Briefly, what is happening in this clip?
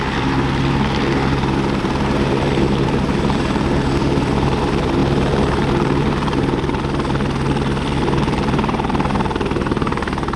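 Airbus AS350B3 Ecureuil helicopter, its single Arriel 2B turboshaft and main rotor running at flight power on the ground, with a steady rotor beat and a high turbine whine.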